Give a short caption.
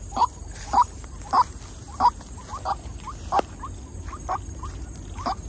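White-breasted waterhen calling.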